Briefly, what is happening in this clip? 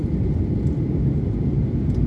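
Cabin noise of a Boeing 737-900ER taxiing, heard from a window seat behind the wing.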